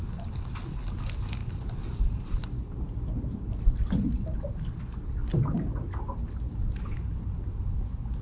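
Water and wind around a small boat, a steady low rumble, with scattered light clicks and taps. A single sharp knock comes about three and a half seconds in.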